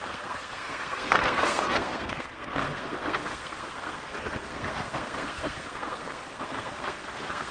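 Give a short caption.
Wind buffeting the microphone in a continuous rough rush.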